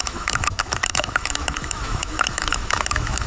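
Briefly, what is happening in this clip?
Rain falling, heard as a dense run of irregular sharp clicks and crackles over a low rumble.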